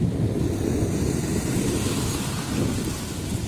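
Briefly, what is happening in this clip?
Wind buffeting the microphone in a steady low rumble.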